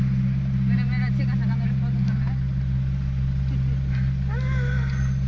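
Steady low engine rumble of the red Ferrari idling and creeping along in slow traffic just ahead, heard at close range, unchanging throughout. Faint voices come through briefly about a second in and again near the end.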